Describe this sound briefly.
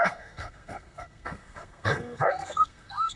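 Giant schnauzer panting quickly and steadily as it walks at heel, in fast even breaths through most of the stretch. Earlier, a person whistles three short rising notes and a voice speaks briefly.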